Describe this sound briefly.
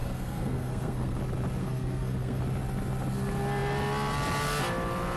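Porsche 718 Cayman GT4 RS's 4.0-litre flat-six, heard from inside the cabin at full throttle on track.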